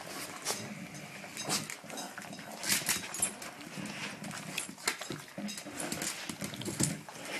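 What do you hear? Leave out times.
A dog growling low in short spells, mixed with scuffling and sharp clicks on a tile floor; a few louder sharp sounds stand out.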